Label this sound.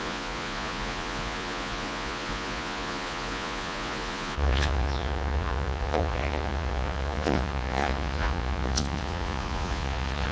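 stream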